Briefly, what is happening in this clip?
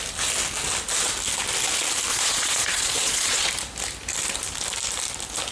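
Plastic postal mailer bag crinkling and rustling as it is opened by hand and a small clear plastic bag is pulled out of it.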